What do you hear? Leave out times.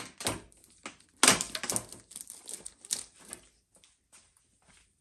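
A plastic-wrapped DWVO aftermarket headlight assembly being handled and pushed into place in the truck's front end.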